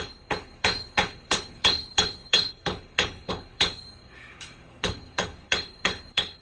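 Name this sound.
hammer and anvil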